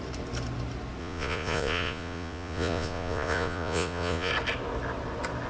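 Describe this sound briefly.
Radio-controlled Redcat Ascent rock crawler picking its way over rocks: scattered light clicks and knocks as its tyres, wheels and chassis bump and scrape the rock, over a faint steady low hum.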